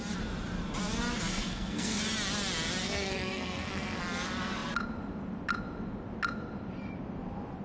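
A motorcycle engine revving and passing by over a rushing hiss, its pitch bending up and down. About four and a half seconds in, sharp ticks with a short ringing tone begin, roughly one every three quarters of a second.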